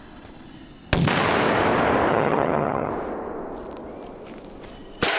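A large firecracker goes off with one loud bang about a second in, the blast rolling on and dying away over about three seconds. A second, shorter sharp crack comes near the end.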